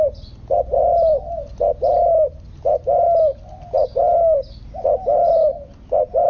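Spotted dove cooing: each phrase is a short note followed by a longer, arched coo, repeated about once a second, about seven times. Faint high chirps sound between the coos.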